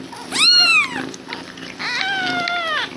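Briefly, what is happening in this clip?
Day-old kitten mewing.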